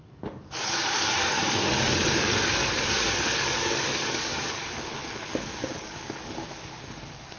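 Rice batter poured into a hot oiled pan about half a second in, setting off a loud sizzling hiss that slowly fades as it cooks.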